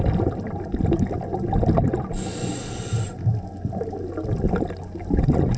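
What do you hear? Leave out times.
Scuba diver breathing through a regulator underwater.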